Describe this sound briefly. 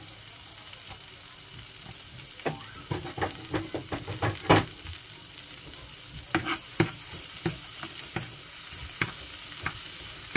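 Garlic and ginger sizzling in foaming butter in a frying pan, with a steady hiss.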